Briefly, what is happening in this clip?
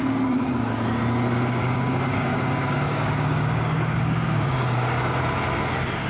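Pierce tractor-drawn aerial ladder fire truck pulling out on an emergency call.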